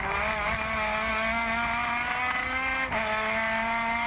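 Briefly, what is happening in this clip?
Race car engine recorded onboard at full throttle, its pitch climbing through each gear and dropping sharply at each upshift.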